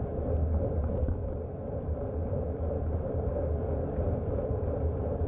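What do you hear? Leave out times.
Steady low wind rumble on a bicycle-mounted GoPro's microphone while riding.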